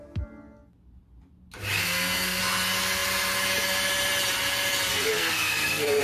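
Rotary tool with a flexible shaft starting up about one and a half seconds in and running steadily, spinning a felt polishing wheel while a bar of green polishing compound is pressed against it to charge the wheel. Its pitch wavers near the end.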